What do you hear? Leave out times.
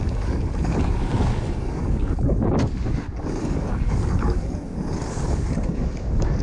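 Inline skate wheels (110 mm triskate wheels) rolling over asphalt in a continuous low rumble, with wind buffeting the microphone.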